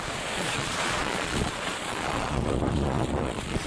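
Wind buffeting the microphone together with the rushing hiss and scrape of clothing sliding fast over packed snow, as a person slides down a ski slope on their back. The rush grows a little rougher and fuller in the second half.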